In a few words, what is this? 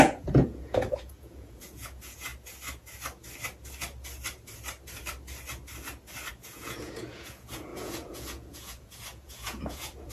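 hairbrush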